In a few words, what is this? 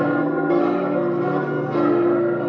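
church bells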